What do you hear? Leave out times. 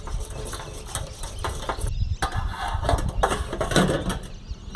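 Tap water running and splashing into a steel mesh strainer of moong dal as it is washed, with quick clicks and clinks of the strainer against the steel basin.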